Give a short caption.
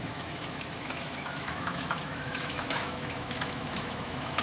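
Hot frying oil sizzling steadily in a pot as deep-fried chicken wings are lifted out with a wire skimmer and wooden chopsticks, with scattered sharp clicks.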